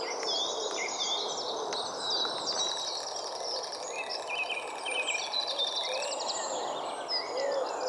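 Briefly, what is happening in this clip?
Small birds chirping and singing in many short, high-pitched phrases, over a steady background hiss.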